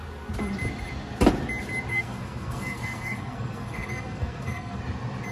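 An oven door shuts with a single loud thud about one and a half seconds in, then the oven's touch panel gives several faint short beeps as the timer is set, over a steady low hum.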